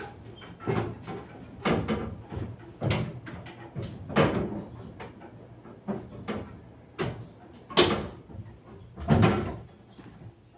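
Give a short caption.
Irregular knocks, clunks and clicks of someone handling things and moving about.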